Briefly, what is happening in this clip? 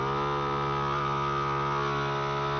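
Two-stroke Vespa Sprint engine with a 68 mm big-bore piston and carburettor, running with a fast low pulse.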